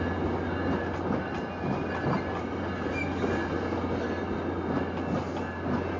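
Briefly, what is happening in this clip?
A New Mexico Rail Runner Express commuter train, diesel locomotive and bilevel cars, rolling past close by: a steady low diesel drone with wheels clicking over the rail joints and steady high ringing tones on top.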